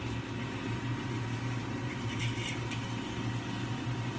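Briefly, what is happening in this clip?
CNC lathe deep-drilling titanium under flood coolant.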